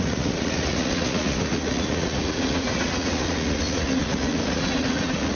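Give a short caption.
Freight cars of a long CSX freight train rolling past close by: a steady loud rumble with wheels clacking over rail joints.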